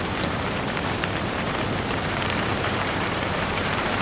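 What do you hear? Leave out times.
Steady rain falling, an even hiss of many drops.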